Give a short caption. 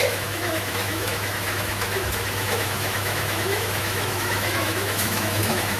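A spatula stirring cubed potatoes and minced meat in a metal pot, scraping through the food with a few sharp knocks against the pot, over a faint sizzle and a steady low hum.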